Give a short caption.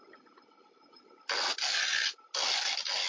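Bench disc sander running, a small wooden piece pressed against the disc again and again, each contact a loud rasping burst over the motor's faint whine. Before it, an electric drill drives screws in short bursts.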